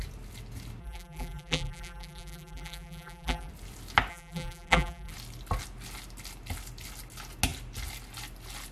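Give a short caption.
A wooden utensil knocking and scraping against a glass mixing bowl in scattered taps while rice is stirred.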